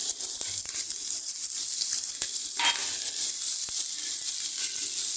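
Chopped onion and green chillies sizzling in hot oil in a nonstick frying pan, with light clicks and scrapes of a spatula stirring them and a brief louder scrape about three seconds in.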